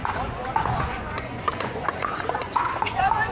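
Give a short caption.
Irregular sharp pops of pickleball paddles hitting balls on the surrounding courts, over voices of players and onlookers talking.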